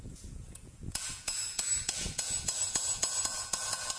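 Rapid metal-on-metal tapping, like a hammer striking ringing metal, about five strikes a second, starting a little over half a second in and stopping near the end.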